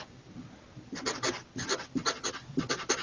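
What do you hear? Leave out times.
A Sharpie felt-tip marker writing on paper: faint, quick runs of short strokes with brief pauses between words as a sentence is handwritten.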